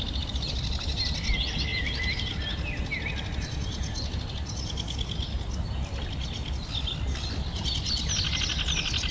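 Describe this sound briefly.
Several wetland birds singing and calling in short, busy phrases, over a steady low rumble.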